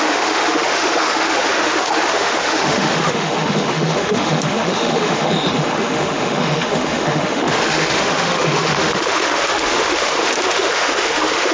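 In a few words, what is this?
creek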